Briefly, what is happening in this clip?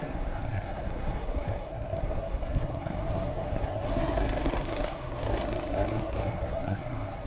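Royal Enfield Hunter 350's single-cylinder engine running through its stock exhaust at a steady cruising pace in city traffic, a rapid low beat of exhaust pulses.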